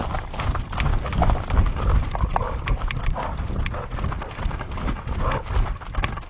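A pit bull's paws pounding and crunching through dry fallen leaves at a run, heard from a camera strapped to its back, with rhythmic footfalls and constant low jostling of the mount.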